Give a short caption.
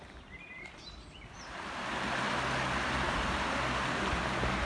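Birds chirping in a park over light footsteps.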